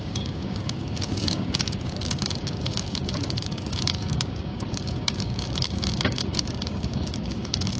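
Small fire fed with PVC solvent glue crackling, with many irregular sharp pops over a steady rushing noise, as it heats a PVC pipe to soften it for bending.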